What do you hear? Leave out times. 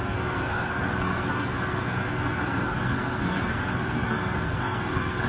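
Massey Ferguson 850 combine running.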